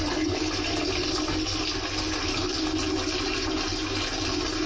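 A person urinating into a toilet bowl: a steady stream splashing into the water.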